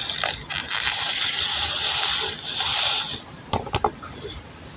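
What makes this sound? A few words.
powder sieving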